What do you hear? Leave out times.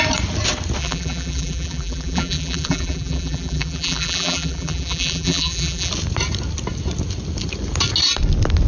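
Wood campfire crackling and popping.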